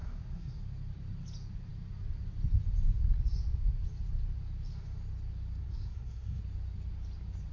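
Outdoor ambience: wind rumbling on the microphone, swelling in a gust about two and a half seconds in, with scattered faint high bird chirps.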